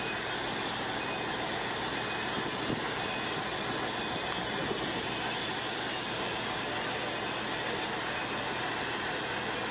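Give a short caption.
Heavy construction machinery running steadily: the diesel engine of a crawler crane holding a tunnel boring machine section on its hook. A constant, even noise with a few faint steady tones.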